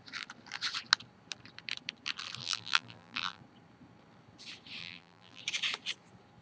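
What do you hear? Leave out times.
A paper dollar bill being folded and creased by hand: faint, short papery crinkles and scratches in clusters.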